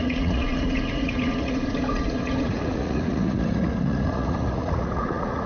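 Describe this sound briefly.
American-Standard toilet tank refilling after a flush: a faint, steady hiss of water running in through the fill valve. It is taking forever to fill, which the plumber takes for the flapper probably leaking by.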